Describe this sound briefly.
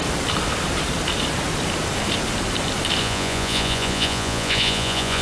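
Footsteps crunching irregularly over dry pine needles and twigs, faint against a steady hiss.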